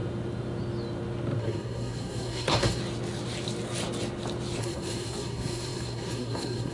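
Gloved hands spreading Worcestershire sauce over a scored pork butt: faint, soft wet handling over a steady low hum, with one sharp click nearly two and a half seconds in.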